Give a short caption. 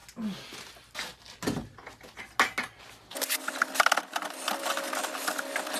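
Concrete mix being hand-packed into a wooden box mold.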